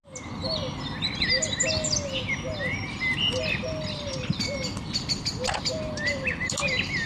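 Several birds chirping and warbling, with a repeated lower falling whistled note, over a steady background hiss. Two sharp clicks about a second apart come near the end.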